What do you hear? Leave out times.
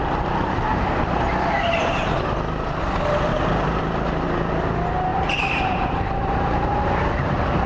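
Onboard sound of a go-kart driven hard around the track: its motor note rises and falls again and again with the throttle through the corners, over a steady rush of tyre and wind noise.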